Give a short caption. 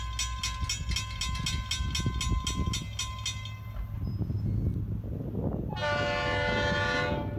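Railroad grade-crossing warning bell ringing rapidly and steadily as the crossing gates come down.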